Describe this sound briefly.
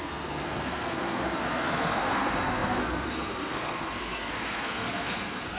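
City street traffic: vehicles passing with a steady rushing noise that swells and fades.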